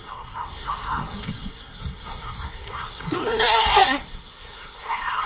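A goat bleating twice: one call right at the start and another about three seconds in, each lasting under a second.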